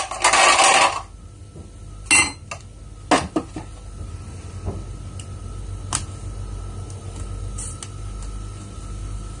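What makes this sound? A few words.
ice cubes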